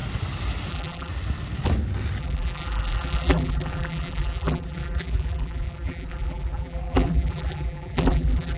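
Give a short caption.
Fireworks display: aerial shells bursting with sharp bangs at irregular intervals, several in quick succession at times, over a steady low rumble.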